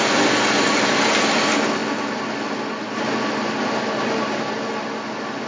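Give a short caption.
Boxford metal lathe running steadily with a motor and gear hum, the tool facing and skimming a spinning workpiece. Several louder stretches with a high hiss come as the tool cuts.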